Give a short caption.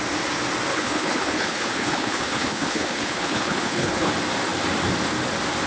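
Heavy tropical downpour, a steady dense hiss of rain, with water streaming off the roof eave.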